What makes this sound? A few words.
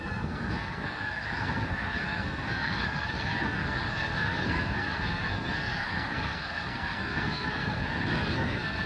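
goose flock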